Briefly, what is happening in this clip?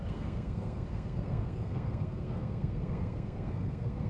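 SMRT Kawasaki Heavy Industries C151 metro train pulling into an underground platform behind screen doors. It rumbles heavily while a whine falls steadily in pitch as it brakes.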